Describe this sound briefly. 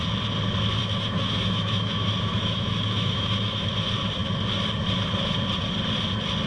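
Honda ST1300's V4 engine running at a steady cruising speed, its even drone mixed with wind rush; the pitch stays level throughout.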